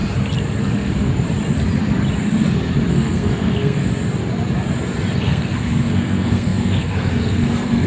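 A steady low motor drone, with a few faint bird chirps over it.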